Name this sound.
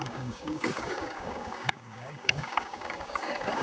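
voices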